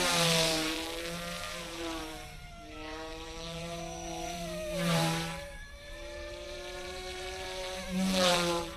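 Eachine E120S small electric RC helicopter in flight, its motor and rotor whining and shifting in pitch as it manoeuvres. It swells louder with a rushing sound three times, about a second, five and eight and a half seconds in, the pitch dropping as each swell passes.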